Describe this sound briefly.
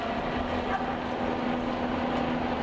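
Steady vehicle engine and traffic rumble with no breaks.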